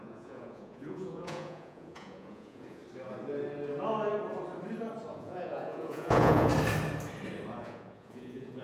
Rte des Bruyères, Longuenesse, France - Longuenesse - Pas-de-Calais - Centre de Détention
Longuenesse - Pas-de-Calais
Centre de Détention
fermeture des cellules